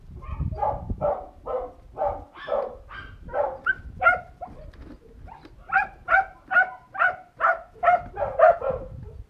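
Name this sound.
dog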